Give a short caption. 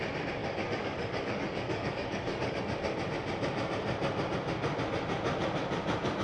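Reading & Northern 425, a 4-6-2 Pacific steam locomotive, working with a fast, even exhaust beat.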